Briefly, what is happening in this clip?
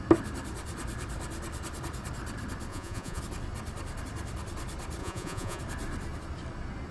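Coloured pencil shading on paper: a steady scratching of pencil strokes, with irregular sharp ticks scattered through it.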